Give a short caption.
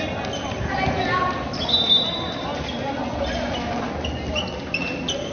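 A volleyball rally in a large indoor gym: the ball is served and struck with sharp slaps against a reverberant hall.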